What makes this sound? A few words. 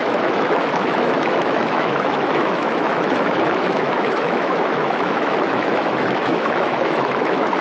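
water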